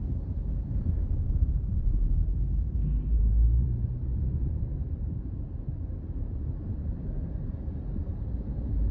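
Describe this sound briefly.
Car driving in city traffic, heard from inside the cabin: a steady low rumble of engine and road.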